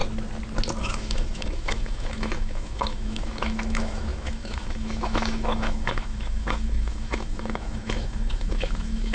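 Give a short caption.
Close-miked chewing and biting of a mini cheese pizza: irregular wet mouth sounds with many small sharp clicks and crunches.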